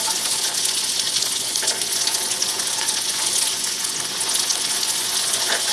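Egg-and-breadcrumb-coated chicken pieces deep-frying in hot oil in a kadai on a high flame, with a steady crackling sizzle. There are a few faint clicks of a metal spoon against the pan as the pieces are turned.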